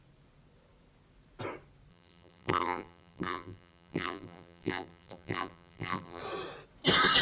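A person coughing: a run of short, harsh coughs starting about a second in, roughly two a second, the last ones the loudest.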